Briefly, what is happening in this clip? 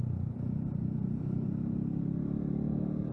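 Small motorcycle engine running while riding at a steady low speed, heard from on the bike.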